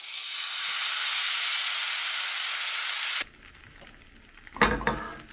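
Crepe batter sizzling in a hot frying pan, an even hiss that stops abruptly about three seconds in. A sharp knock about a second later.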